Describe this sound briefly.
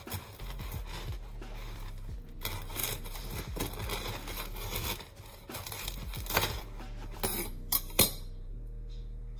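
A chef's knife sawing through the crisp crust of a round loaf of freshly baked tokoch bread, the crust crackling and scraping under the blade.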